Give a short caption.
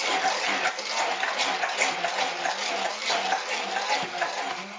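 Hand-held stick blender running steadily in a tall plastic beaker, beating eggs into a chocolate-butter mixture.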